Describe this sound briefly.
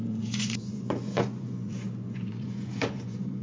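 Pages of a hardcover journal being leafed through: papery rustling and a few sharp taps and clicks.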